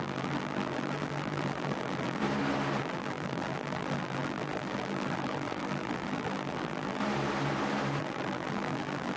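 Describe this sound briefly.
Mastercraft floor fan running steadily: an even rush of air with a constant low hum beneath it.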